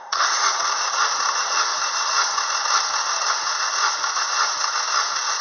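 Chevrolet Lacetti 1.6-litre 16-valve four-cylinder engine being cranked on its starter motor for a compression test: a steady whirring that starts abruptly just after the beginning, with a faint low pulse about every half second.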